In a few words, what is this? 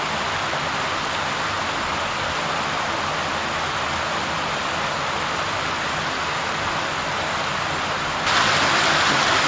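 river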